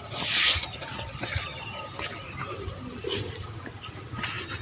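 Cast net being hauled in through shallow pond water by its rope: a brief watery swish about half a second in, then faint ticks and rustles, with another short swish near the end.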